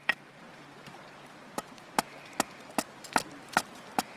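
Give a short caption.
Axe chopping into a wooden stave to hew it flat into an axe handle blank.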